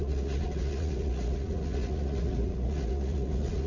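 Steady low hum of room and appliance noise, with light rustling of a plastic bag being handled.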